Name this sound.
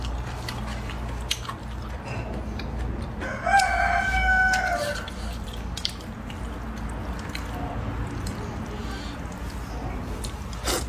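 rooster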